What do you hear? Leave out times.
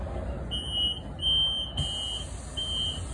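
Interior of a Solaris Urbino 18 electric articulated bus: a steady low rumble from the bus.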